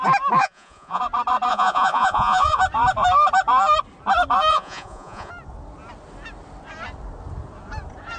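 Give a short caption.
Geese honking.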